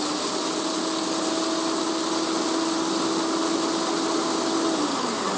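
Electric food processor running on high, grinding Cheerios into a fine powder for breadcrumbs: a steady motor whirr with a hum. Near the end the hum sinks in pitch as the motor slows.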